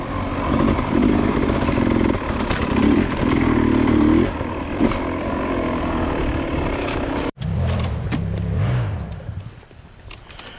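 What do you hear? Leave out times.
Off-road dirt bike engine heard from on board, revving up and down under changing throttle while riding a rough trail.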